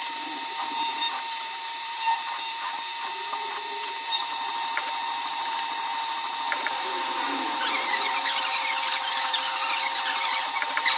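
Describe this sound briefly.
Syil X7 CNC milling machine cutting under flood coolant, its audio sped up with the time-lapse footage: a steady high-pitched machining whine.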